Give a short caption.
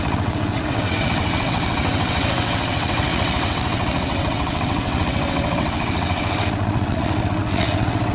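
Engine-driven homemade circular saw bench running steadily while a sengon wood plank is fed lengthwise through the blade.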